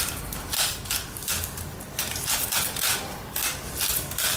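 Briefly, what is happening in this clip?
Gan 356i smart speed cube being turned quickly by hand.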